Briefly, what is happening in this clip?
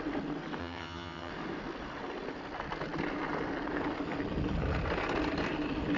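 Mountain bike on 2.10-inch knobby tyres riding over rocky, sandy trail: a steady rolling noise with constant crunching, clicks and rattles from the tyres and bike over stones.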